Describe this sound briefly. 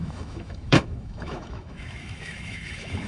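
Steady sound of water and wind around a small drifting fishing boat.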